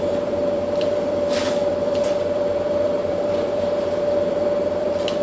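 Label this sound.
lab equipment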